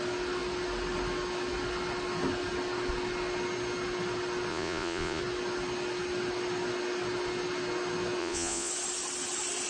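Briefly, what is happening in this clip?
Sandblast cabinet at work on a rusty pressed-steel toy airplane part: a steady hum from the cabinet's machinery.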